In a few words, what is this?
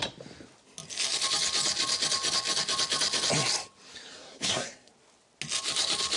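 hand scrubbing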